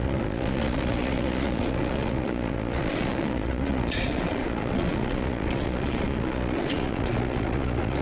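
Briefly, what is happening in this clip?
Light metal clicks and clinks from a swivel caster wheel, its screws and a screwdriver being handled while the caster is fitted to a metal panel.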